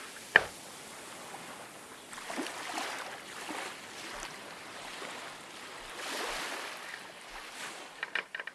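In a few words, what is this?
water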